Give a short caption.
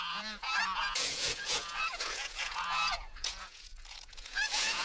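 Geese and other farmyard fowl honking and calling over one another without a break.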